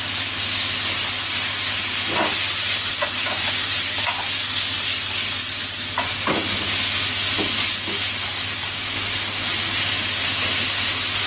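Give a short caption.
Thinly sliced meat sizzling steadily in a hot non-stick frying pan as it is stir-fried, with wooden chopsticks knocking and scraping against the pan now and then.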